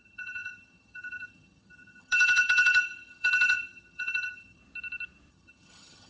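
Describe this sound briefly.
iPhone alarm ringing.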